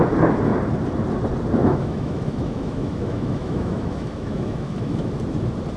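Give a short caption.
Thunderclap.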